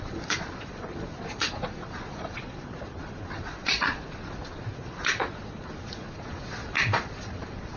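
Sharp, faint snips of hoof-trimming shears cutting a goat's hoof: two single clicks, then three quick pairs a second or so apart.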